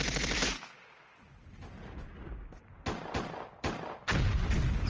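A lovebird pecking at a laptop's keyboard keys, a rapid clatter of sharp plastic taps. A fast run of taps at the start, a few single taps in the middle, and another fast run near the end.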